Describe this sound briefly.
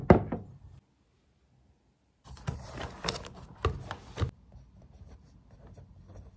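Paper and desk handling: workbook and book pages rustling and being flipped, with several sharp taps and knocks on the table.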